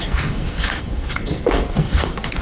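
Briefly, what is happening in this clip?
A few sharp knocks and thuds amid light clatter and rustle of objects being handled in a small room.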